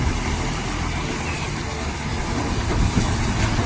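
Diesel engine of a loaded Tata multi-axle dump truck running steadily at low speed as it pulls through deep mud.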